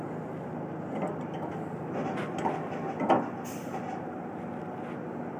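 Steady drone of a running engine, with a few short metallic knocks; the loudest comes about three seconds in as the crane chain and shackle are handled.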